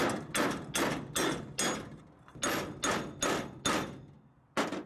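A hammer striking metal about a dozen times in three quick runs with short pauses between, each blow ringing briefly, as a part is driven on the axle.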